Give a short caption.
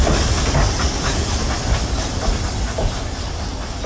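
Class 47 diesel locomotive's two-tone horn.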